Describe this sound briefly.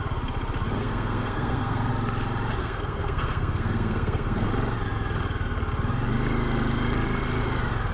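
Bajaj Dominar 400's single-cylinder engine running steadily while the motorcycle is ridden over a rough, broken road, its note rising and falling a few times with the throttle.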